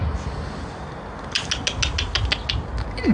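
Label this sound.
dog claws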